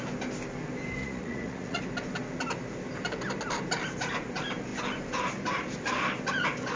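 Serama bantam chickens clucking in short, quick calls that come thicker from about two seconds in, over a steady low hum.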